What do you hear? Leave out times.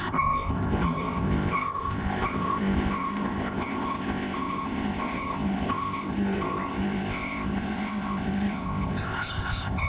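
Yellow dump truck's diesel engine running steadily.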